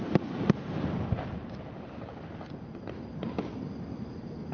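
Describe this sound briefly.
Aerial firework shells bursting in a display.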